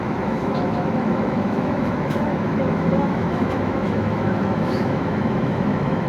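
JR 701 series electric train starting off and slowly gathering speed, heard from inside at the front: a steady running rumble of wheels and traction motors. A low hum grows louder near the end.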